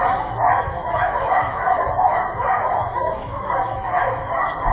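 Dog barking over and over, about two or three barks a second.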